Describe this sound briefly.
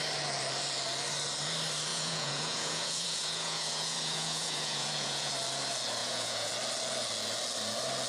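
Turbocharged diesel engine of an International super farm pulling tractor running at full throttle down the track.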